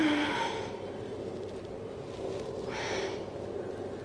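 A man's forceful breaths out while pressing heavy dumbbells. The first, at the start, is a short strained exhale with a low groan that falls in pitch. A softer breath out follows about three seconds in.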